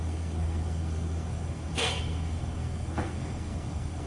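Low steady hum with a short sharp swish about two seconds in and a fainter one about a second later.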